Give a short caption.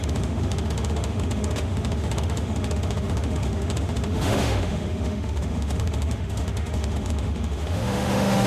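High-powered drag racing engines running loud, revving and accelerating hard down the strip, in several separate runs.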